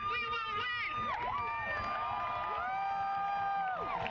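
Crowd of protesters cheering, with several voices holding long overlapping cries that rise in and fall away, after a short burst of rapid shouted voice in the first second.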